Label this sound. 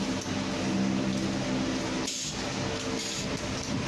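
pneumatic press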